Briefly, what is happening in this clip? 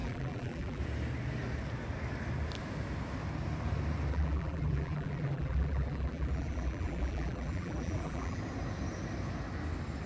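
Street traffic.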